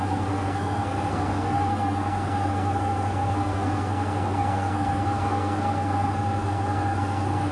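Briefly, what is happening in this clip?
Cabin noise of a Diamond DA42 twin-engine aircraft in flight: the engines and propellers drone steadily, with a steady higher tone above the drone.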